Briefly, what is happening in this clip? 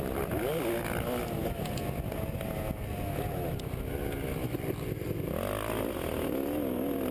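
Dirt bike engine heard close up from a camera mounted on the bike, revving up and down repeatedly as the rider accelerates, shifts and backs off through the track's turns and straights.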